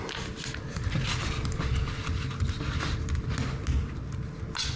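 A metal spoon spreading tomato paste over raw pizza dough in a pizza pan, after the paste is squeezed from a foil sachet: soft scraping and smearing with scattered sharp clicks.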